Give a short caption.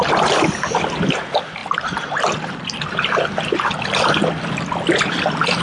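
Legs wading through shallow, choppy lake water, with irregular splashing and sloshing at each step.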